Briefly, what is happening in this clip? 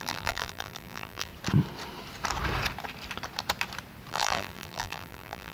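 Small scattered clicks and taps of fingers working 16mm film through the gate and claw of a GIC 16mm cine camera, metal parts and film handled by hand.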